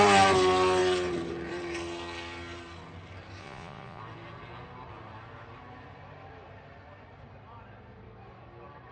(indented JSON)
{
  "title": "Unnamed Road, Derby, UK - British Motorcycle Grand Prix 2005 ... MotoGP warm up",
  "date": "2005-07-24 10:00:00",
  "description": "British Motorcycle Grand Prix 2005 ... MotoGP warm up ... single point stereo mic to mini-disk ...",
  "latitude": "52.83",
  "longitude": "-1.37",
  "altitude": "74",
  "timezone": "Europe/London"
}